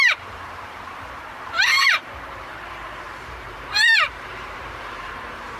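Green-winged macaw giving three short calls about two seconds apart, each rising and then falling in pitch.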